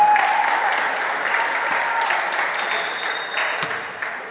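Spectators at a basketball game applauding, starting suddenly and fading over about four seconds, with a voice calling out over the first two seconds and a few sneaker squeaks and ball bounces from the court.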